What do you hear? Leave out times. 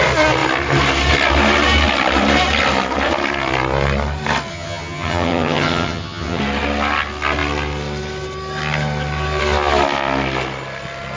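Spektrum Goblin 700 electric RC helicopter flying aerobatics: its rotor and electric motor, held by the governor at a steady headspeed of 2100 RPM, hum at a constant pitch.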